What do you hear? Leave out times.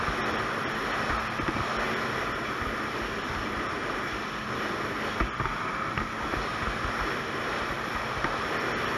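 Ski-Doo Expedition 900 ACE snowmobile cruising at a steady speed, its three-cylinder four-stroke engine running evenly, with wind on the microphone.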